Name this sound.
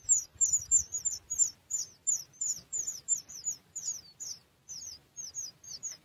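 nestling birds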